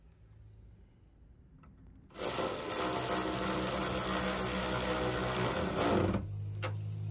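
Cordless electric ratchet running down a 10 mm bolt: a loud, steady motor whine that starts about two seconds in, lasts about four seconds and cuts off suddenly. A lower steady hum with a couple of clicks follows.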